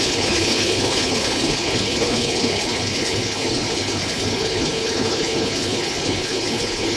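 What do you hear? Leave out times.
Electric stand mixer running steadily, its beater creaming butter, margarine and icing sugar in a steel bowl.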